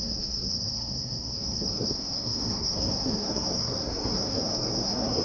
Koh Phayam, Thailand - Evening recording outside the bungalow
Beach, cicadas, barking dog, very very relaxed
Ranong, Thailand